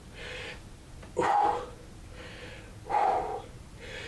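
A man breathing hard while lifting dumbbells: quieter inhales alternating with two sharper, louder exhales, paced with the reps of upright rows.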